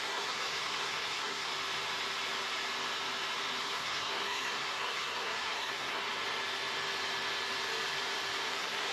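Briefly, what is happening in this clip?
CNC router spindle running steadily as its bit carves calligraphy into a board, with the dust-extraction vacuum running alongside: a constant hiss and whine.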